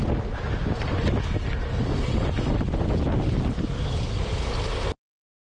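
Wind rushing over an action camera's microphone on a BMX bike at speed on a dirt track, a loud steady rumble. It cuts off abruptly to complete silence about five seconds in.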